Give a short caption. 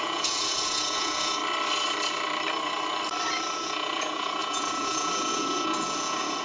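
Hand-held turning tool cutting a block of wood spinning on a lathe: a continuous scraping, rasping sound that swells and eases as the tool bites and lets off.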